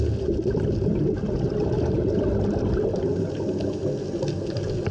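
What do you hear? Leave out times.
Underwater bubbling and gurgling of scuba divers' exhaled regulator bubbles during a slow ascent, in long bursts separated by short pauses.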